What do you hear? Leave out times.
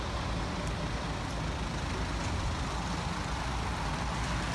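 City street traffic on a wet road: a steady low engine rumble from a bus and tyres hissing on wet pavement.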